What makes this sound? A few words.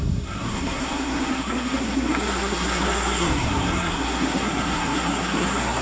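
wood lathe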